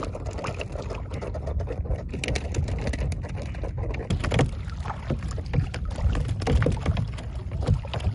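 Water splashing and lapping against the side of a small fishing boat as a long-handled dip net is swept through the water, with scattered small splashes and knocks over a low steady rumble.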